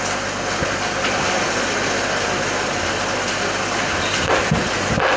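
Steady low hum of a hall's public-address system, then three sharp knocks near the end as the podium microphone is handled before a speech.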